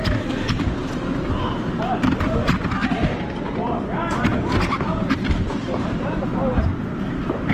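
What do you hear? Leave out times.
Voices of players calling out in the background, with sharp clacks scattered through.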